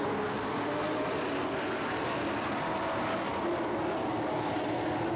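Engines of a field of dirt-track race trucks running at racing speed, a steady loud drone in which several engine pitches overlap and drift slightly as the trucks circle the track.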